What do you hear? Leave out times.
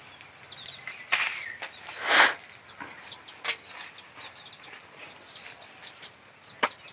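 Soft pats and clicks of hands pressing pumpkin dough onto a leaf over a metal bowl, with bangles on the wrist, as birds call in the background.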